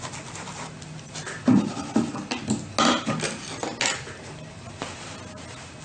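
Paintbrush scratching and rubbing over fabric as paint is brushed on, followed by a run of sharp knocks and clatter, the loudest sounds here, about one and a half to four and a half seconds in.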